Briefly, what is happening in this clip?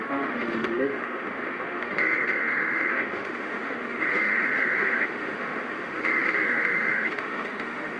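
An Emergency Alert System broadcast on an AM radio, heard through its speaker under heavy static from weak reception of a distant station. A voice comes first.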